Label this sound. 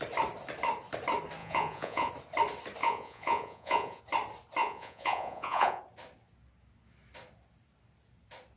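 sprayer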